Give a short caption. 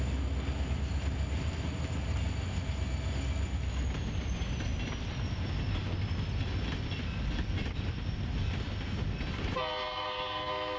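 Diesel locomotives led by an EMD GP30 rumbling steadily past, with the wheel-on-rail noise of empty grain hopper cars.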